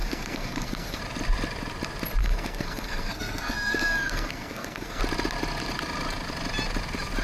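Off-road motorcycle ridden along a rutted muddy grass trail: irregular knocks and clatter over a low rumble, with a brief high tone about four seconds in.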